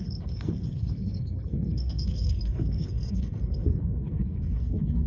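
Metal harness hardware jingling and clinking as two French bulldogs tug and wrestle over a rope, over a low steady rumble.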